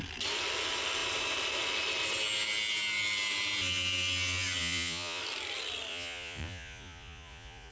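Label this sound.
angle grinder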